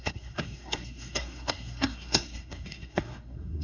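Glossy football trading cards being flipped and slid one over another in the hands, making faint, irregular soft clicks a few times a second.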